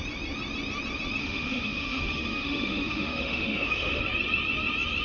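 Thameslink Class 700 electric multiple unit moving along the platform, its traction equipment giving a steady high-pitched electric whine made of several tones over a low rumble of wheels on the track.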